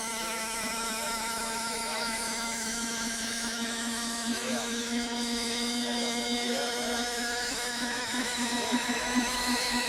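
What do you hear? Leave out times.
Small engine of a radio-controlled hydroplane boat buzzing.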